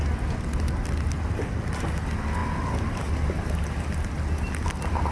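Storm wind buffeting the microphone: a steady, fluttering low rumble under an even rushing hiss.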